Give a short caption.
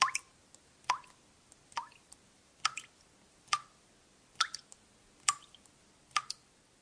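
Water dripping.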